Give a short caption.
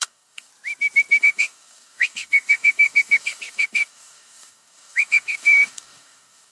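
A person whistling close by.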